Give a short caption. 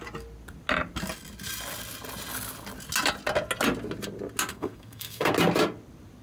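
Makeup containers being handled.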